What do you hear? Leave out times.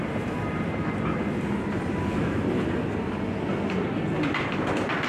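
A stack of plastic crates pushed along on wheels, rumbling steadily over the floor.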